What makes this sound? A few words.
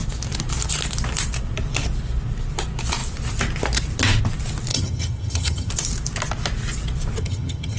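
foil wrapper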